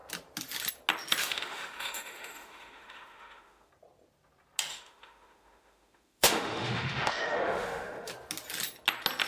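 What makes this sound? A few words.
rifle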